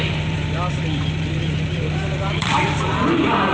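A volleyball struck hard once, a sharp slap a little under two and a half seconds in, followed by a swell of spectators shouting and cheering as the rally ends. Scattered voices and a steady low hum run underneath.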